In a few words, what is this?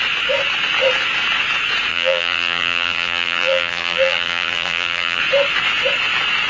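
animal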